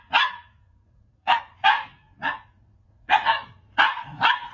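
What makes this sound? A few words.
dog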